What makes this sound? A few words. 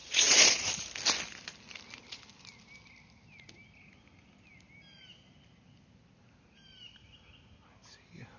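leaf litter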